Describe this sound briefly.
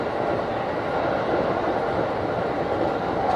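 JR Saikyo Line electric commuter train running at speed, heard from the front of the lead car: steady rolling noise with a few sharp clicks from the wheels and rails.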